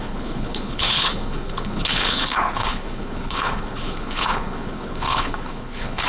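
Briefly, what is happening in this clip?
Vegetables being cut.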